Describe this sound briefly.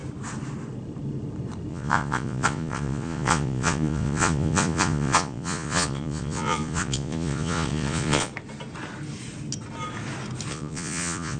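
Utility knife blade slicing through cardboard: an irregular run of scratchy clicks and crackles, with a couple of brief pauses, over a steady low hum.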